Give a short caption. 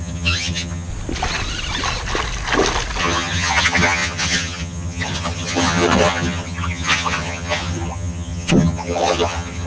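A hooked bass splashing and thrashing at the water's surface as it is reeled in beside a plastic kayak, in repeated irregular splashes.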